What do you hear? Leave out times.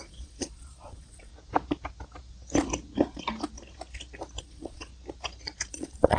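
Close-miked mukbang chewing: a person eating and chewing food with many small, irregular crunchy bites.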